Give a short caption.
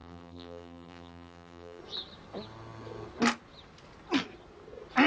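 Birds chirping in the background, with scattered sharp knocks and clinks.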